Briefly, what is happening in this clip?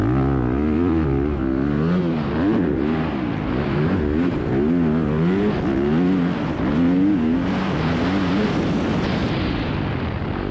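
Dirt bike engine heard from the rider's helmet, revving up and dropping back again and again as the rider accelerates out of corners and shifts through the gears at racing pace.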